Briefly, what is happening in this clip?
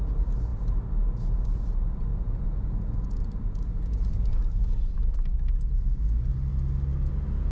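Car interior noise while driving: a steady low rumble of engine and tyres, with the engine's hum shifting in pitch and fading in and out a few times as speed changes.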